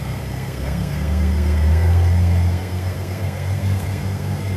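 Low, steady machine rumble that swells about a second in and eases back near three seconds.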